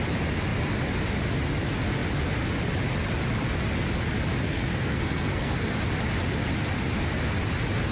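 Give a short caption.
Tu-160 bomber in flight, heard from a camera on its airframe: a steady rush of its four NK-32 turbofan jet engines and airflow, with a faint steady high whine.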